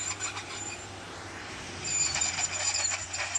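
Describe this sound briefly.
Heavy diesel engine of a bulldozer working, a steady low drone with a steady high whine over it.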